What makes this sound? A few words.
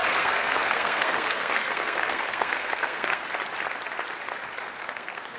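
applause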